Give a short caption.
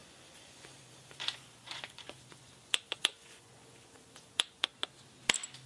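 Copper bopper working the edge of a cherty mudstone biface.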